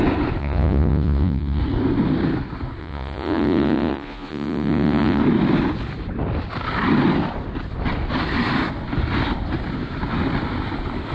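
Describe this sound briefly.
Snowboard sliding and carving over hard, choppy snow at speed, a continuous rushing scrape with wind buffeting the microphone.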